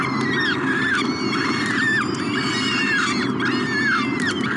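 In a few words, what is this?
falcon chick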